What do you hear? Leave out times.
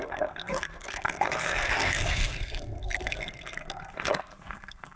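Muffled underwater gurgling and bubbling of churned river water around a submerged camera just after a plunge.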